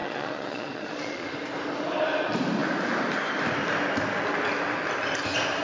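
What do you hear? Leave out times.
A table tennis rally in a hall.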